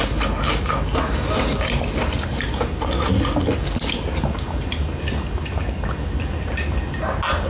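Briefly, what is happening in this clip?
Close-miked mouth sounds of a person eating noodles and green chilies: chewing, biting and wet smacking.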